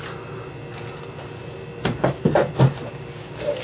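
A handful of sharp knocks and rubbing sounds about one and a half seconds in, as a fireworks canister shell is tipped out of its cardboard display tube and handled. A faint steady hum sits underneath.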